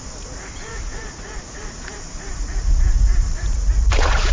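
A hooked tench thrashing and splashing at the surface near the end as it is played in. Before that, a bird calls in a quick series of short notes, about three a second.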